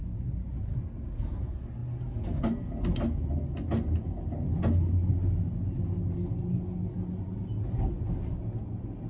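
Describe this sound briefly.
W class tram running along the track, heard from aboard: a steady low rumble of motors and wheels on rail.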